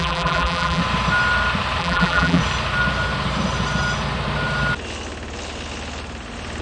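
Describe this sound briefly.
Reversing alarms on heavy rail-maintenance machinery beeping in a steady series over diesel engine rumble.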